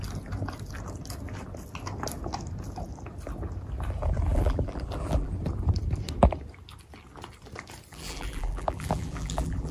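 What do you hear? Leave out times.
Akita dogs chewing pieces of roasted sweet potato.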